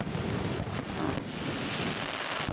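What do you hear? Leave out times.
Fireworks display: a continuous barrage of shell bursts and bangs.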